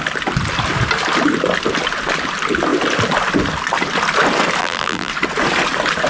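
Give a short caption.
Small waves lapping and trickling against the hull of a bass boat, a faint, steady slosh made of many small splashes.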